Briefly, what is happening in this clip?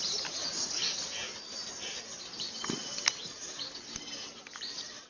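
Knife blade scraping the skin off pointed gourds (potol).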